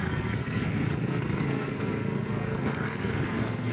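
Many scooters and small motorcycles passing in a steady stream, their engines running together in a continuous drone.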